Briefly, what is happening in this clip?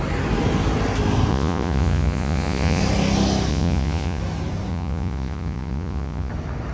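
Street traffic: a motor vehicle passes close by.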